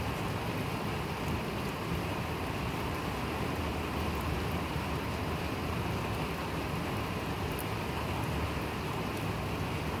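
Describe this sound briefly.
Steady rain falling on wet paving stones and a lawn, an even hiss with now and then a sharper drop tick.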